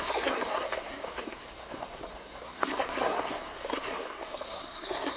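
Lions wading through shallow floodwater, with faint sloshing and splashing and one slightly louder splash about two and a half seconds in.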